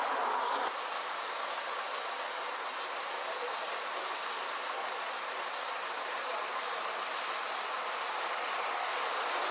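Steady outdoor street ambience: an even hiss like distant traffic, which drops slightly and changes character about half a second in.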